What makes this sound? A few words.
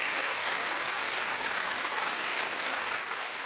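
crowd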